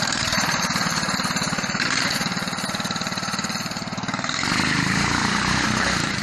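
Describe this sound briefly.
Homemade go-kart's small engine with a modified exhaust, running under throttle.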